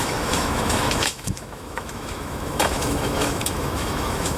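Rustling footsteps through dense undergrowth and dry leaf litter, with scattered sharp clicks and snaps of twigs and branches.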